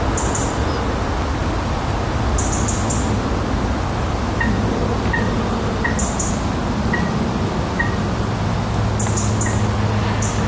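Small birds calling: short clusters of very high, thin chirps every few seconds, with quieter single pips in between, over faint outdoor background noise.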